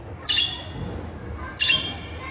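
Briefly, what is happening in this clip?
Budgerigars calling.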